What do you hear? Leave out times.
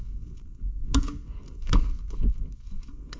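Bamboo being chopped with a blade.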